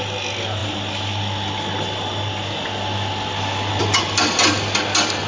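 Tinguely kinetic machine sculpture built from racing-sidecar parts running: a steady electric-motor hum, with several sharp clicks and knocks from its moving metal parts about four to five seconds in.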